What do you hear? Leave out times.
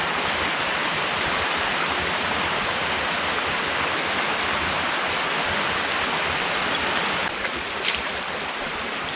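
Small woodland brook running.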